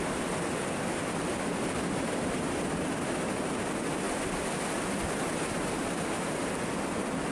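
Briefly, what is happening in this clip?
Sea surf washing onto the beach: a steady, even rush with no single wave standing out.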